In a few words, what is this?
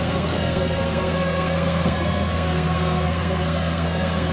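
skid steer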